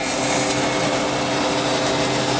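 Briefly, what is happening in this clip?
SMB Flamingo KFA automatic copy shaper running, its cutter spindles milling a wooden workpiece.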